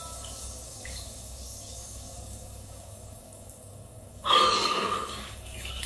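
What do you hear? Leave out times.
Bath bomb dissolving in a basin of water: quiet dripping water sounds.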